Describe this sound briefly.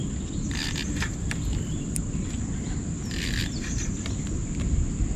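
Steady high insect drone over a low wind rumble on the microphone, with a few brief chirps and clicks scattered through.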